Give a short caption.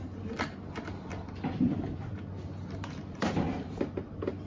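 Scattered hard plastic clicks, taps and knocks as hands fit parts of a Kärcher K4 pressure washer's plastic handle frame and work a locking screw into place.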